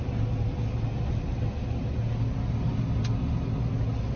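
Old combine harvester's engine and threshing machinery running steadily under load while cutting soybeans, a low, even hum heard from inside the cab. A single short click about three seconds in.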